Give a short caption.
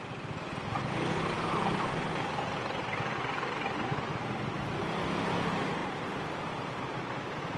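Riding a motorcycle through city traffic: steady road and wind noise over the bike's low engine hum.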